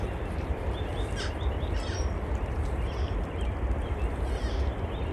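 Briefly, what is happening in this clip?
Scattered short bird chirps and calls, some in quick series, over a steady background hiss.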